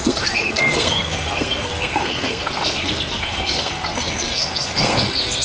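Several birds chirping and calling over a steady hiss of outdoor background noise, with a quick run of short, rapid chirps in the middle. A brief rustle comes about four and a half seconds in.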